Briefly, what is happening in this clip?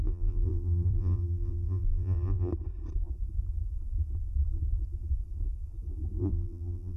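Low, steady rumble of stream water moving around an underwater camera, with scattered small clicks and knocks.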